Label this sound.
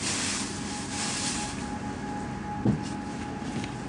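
knock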